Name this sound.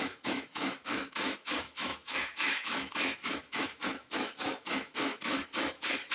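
power hammer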